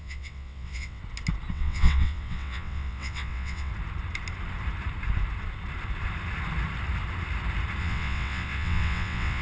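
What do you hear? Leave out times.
Wind buffeting the microphone and tyres rolling on asphalt as a mountain bike coasts downhill, the rushing noise growing as it gathers speed.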